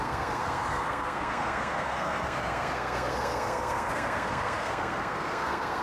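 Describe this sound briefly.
Jet airliner on final approach passing low overhead.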